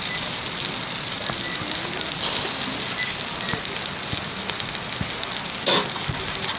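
Whole spice-marinated koral fish (barramundi) sizzling on a charcoal grill: a steady hiss with light crackling, and one sharp knock about five and a half seconds in.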